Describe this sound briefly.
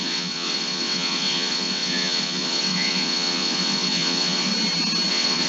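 Steady background hiss with a faint high-pitched whine held throughout, slowly growing a little louder.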